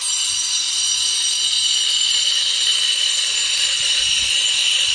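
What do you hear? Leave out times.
Electric angle grinder cutting and shaping a stone statue, running with a steady high whine.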